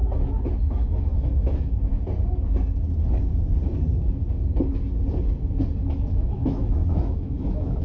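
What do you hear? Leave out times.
Train running along the line, heard from aboard a carriage: a steady low rumble and hum, with the wheels clicking over rail joints.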